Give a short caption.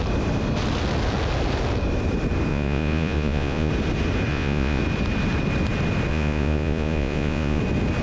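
Motorcycle riding at road speed: wind rushes steadily and loudly over the bike-mounted camera's microphone, covering the motorcycle's own running sound. A thin, steady high whine sits above the rush.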